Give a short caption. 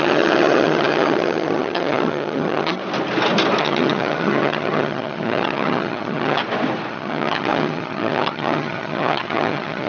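Tractor-drawn small square hay baler at work: the tractor engine and PTO-driven baler run steadily.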